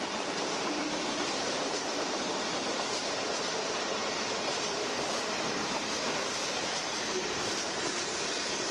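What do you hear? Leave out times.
Freight train of autorack cars and boxcars rolling past close by: a steady, unbroken noise of steel wheels running on the rails.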